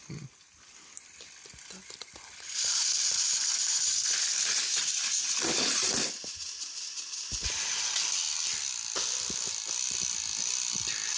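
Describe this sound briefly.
Two battery-powered Thomas & Friends toy train engines pushing against each other on plastic track, their small electric motors whirring steadily, with scattered clicks.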